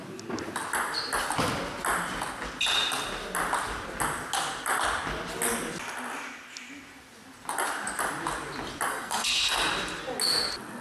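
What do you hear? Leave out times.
Table tennis rallies: the celluloid ball clicking off bats and table in quick alternation.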